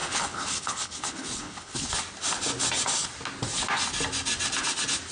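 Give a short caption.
Cloth rubbing and scrubbing inside a bicycle's bottom bracket shell, wiping out degreaser and dirt.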